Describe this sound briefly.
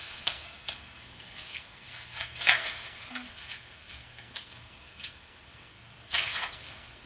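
Pages of a paperback book being turned and handled: soft, irregular paper rustles.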